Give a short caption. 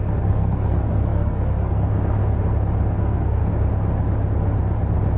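Detroit Diesel 8V71 two-stroke V8 diesel in a 1972 Flxible New Look bus idling steadily, a deep, even hum heard from inside the bus.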